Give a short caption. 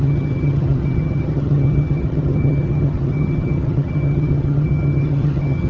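Steady low rumble of an Incat wave-piercing catamaran fast ferry's diesel engines as it manoeuvres slowly in harbour.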